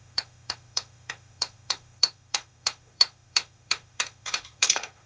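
Small plastic toy mallet from a Don't Break the Ice game tapping on the game's plastic ice blocks and tray in a quick, even series, about three sharp clicks a second, ending in a short, louder clatter of several hits together.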